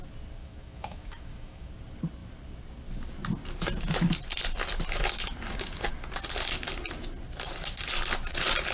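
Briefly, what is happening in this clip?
Foil wrapper of a Legacy football card pack being torn open and crinkled by gloved hands, faint.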